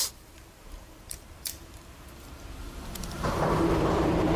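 An engine starts running about three and a half seconds in, loud and steady with a low hum. Before it, a short rustling burst and a few faint clicks.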